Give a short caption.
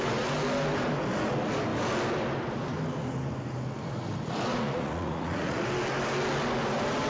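Monster truck engine, a supercharged V8, idling low.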